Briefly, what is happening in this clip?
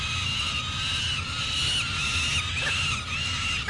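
Young peregrine falcons calling without a break, many harsh, repeated squealing cries overlapping. A steady low hum runs underneath.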